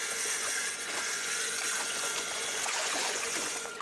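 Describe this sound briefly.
Sea water sloshing and splashing against the hulls of a sailing kayak-trimaran, with many small knocks and splashes.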